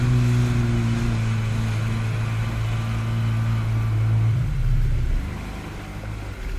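Jet ski engine running steadily at low speed, then easing off about five seconds in, its note dropping and the sound falling much quieter as the craft slows toward the shore.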